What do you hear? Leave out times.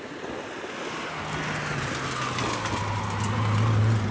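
Mazda Demio rally car's engine at full throttle on a tarmac stage.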